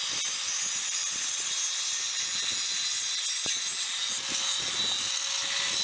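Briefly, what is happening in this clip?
Handheld Ryobi power tool running steadily with a cutting wheel grinding into a conch shell: a steady motor whine under a loud gritty hiss.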